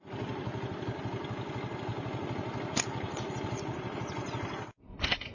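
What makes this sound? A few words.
engine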